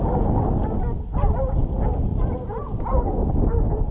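A pack of beagles baying in full cry as they hunt wild boar. Their wavering calls overlap continuously over a loud low rumble.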